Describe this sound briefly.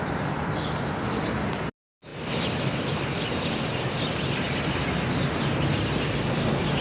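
Town ambience: a steady low hum and background noise of a town.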